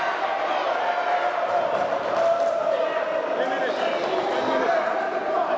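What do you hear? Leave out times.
Spectators and corners shouting over a Thai boxing bout in a hall, with several sharp thuds of strikes landing.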